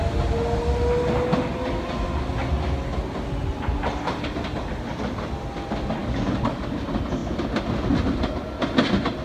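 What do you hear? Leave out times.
Kintetsu 6400-series electric train pulling out and accelerating away.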